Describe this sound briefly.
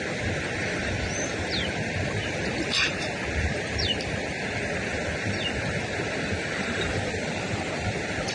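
Small birds chirping outdoors.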